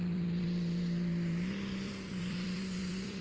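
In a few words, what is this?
tractor engine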